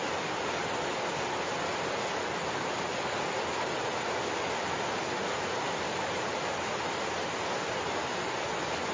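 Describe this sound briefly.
Rain falling steadily, a constant even hiss with no let-up.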